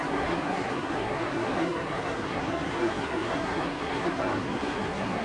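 A steady hum with a constant low tone over an even background rush, with no distinct knocks or other events.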